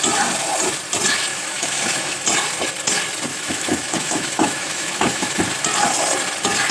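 A spatula stirring and scraping a thick tomato and pea masala in a kadai, with many short scrapes over a steady sizzle of frying.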